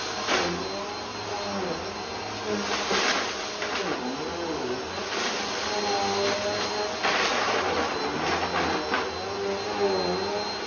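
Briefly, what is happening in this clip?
A Bissell upright vacuum cleaner runs steadily over a rug, sucking up crunched food crumbs. Its motor pitch dips and recovers again and again, with short bursts of crackling and rattling as the debris is picked up.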